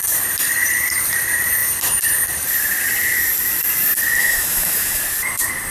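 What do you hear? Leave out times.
Wood campfire crackling with scattered sharp pops and a couple of short whooshing swells, over a steady high-pitched chorus of night insects.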